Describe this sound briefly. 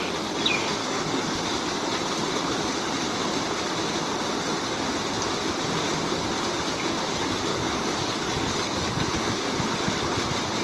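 Water gushing steadily from a tubewell outlet pipe and splashing into a concrete tank: a continuous rushing noise.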